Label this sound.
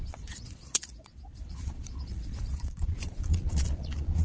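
twigs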